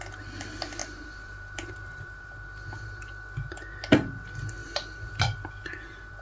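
Plastic squeeze bottle of barbecue sauce being squeezed, with faint scattered clicks and squirts of sauce; the sharpest click comes a little over three and a half seconds in.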